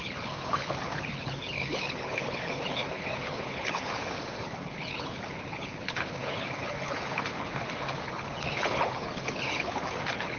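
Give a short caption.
Water washing along the hull of a small boat under way, with scattered short calls and clicks over it.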